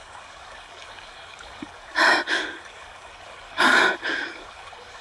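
A woman's breathing: two breathy sighs, about one and a half seconds in and again about three and a half seconds in, each trailing off into a shorter, weaker breath.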